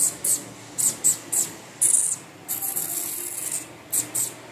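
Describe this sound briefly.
A cat rubbing and scrabbling on quilted fabric.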